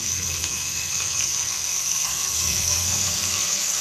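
Cheap toy quadcopter drone in flight, its small motors and propellers giving a steady high-pitched whine that wavers slightly in pitch as it moves.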